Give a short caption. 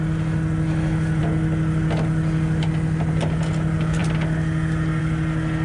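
Tow truck's engine running at a steady, unchanging pitch while driving, a constant low drone, with scattered light clicks and knocks over it.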